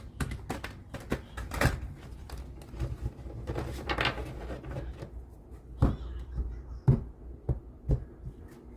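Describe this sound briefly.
Tarot or oracle cards being shuffled and handled, with rustling and a run of clicks.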